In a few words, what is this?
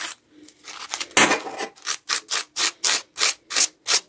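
filing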